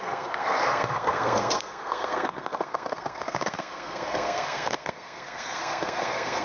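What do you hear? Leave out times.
Skateboard wheels rolling on concrete, a rough rolling noise that swells and fades as the rider pushes and slows, broken by many sharp clacks of the board.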